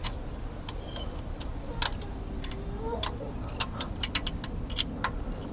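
Ratcheting wrench clicking in short, irregular runs while a thermostat-housing bolt is run back in and snugged up with washers to stop a coolant leak.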